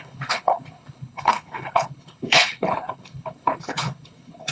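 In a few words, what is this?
wrapping paper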